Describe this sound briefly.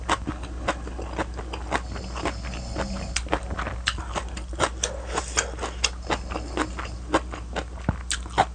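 Close-miked chewing of kimchi and noodles: many small crunches and wet mouth clicks.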